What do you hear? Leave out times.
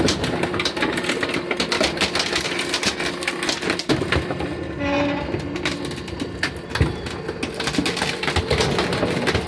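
Hydraulic garbage compactor crushing a wooden dresser.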